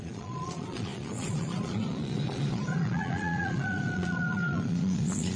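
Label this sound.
rooster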